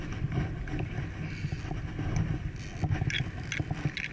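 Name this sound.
wind noise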